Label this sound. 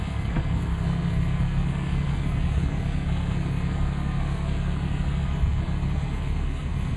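truck engine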